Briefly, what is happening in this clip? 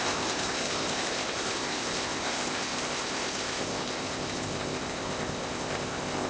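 Steady engine drone of the aircraft filming from above, a constant noise with a few steady hum tones.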